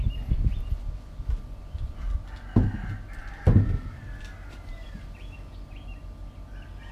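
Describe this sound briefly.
Low knocks and thumps on a wooden porch as a wooden chair is moved and sat on.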